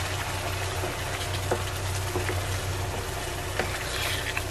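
Water poured into a pan of simmering curd gravy with fish, splashing into the curry as it bubbles, with a wooden spatula knocking and scraping against the pan as it is stirred in. A steady low hum runs underneath.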